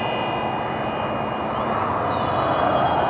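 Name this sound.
road traffic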